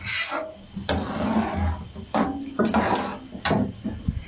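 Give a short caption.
Steel bowl and metal spoon scraping and clinking as soaked rice is tipped and scraped out of the bowl into a pot of boiling water, in a run of short rasping strokes.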